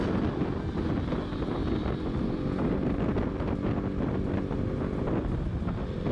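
KTM RC 200's single-cylinder engine running at a steady cruise on the move, with wind rushing over the microphone.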